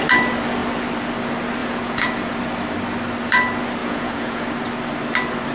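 A white toggle light switch in a handheld metal electrical box flicked four times, on and off twice, to test the remote outlet switch. Four sharp clicks spaced a second and a half to two seconds apart; the first and third carry a brief ringing tone.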